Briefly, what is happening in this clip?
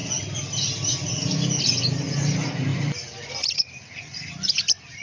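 Many caged lovebirds chirping, a dense run of short high calls.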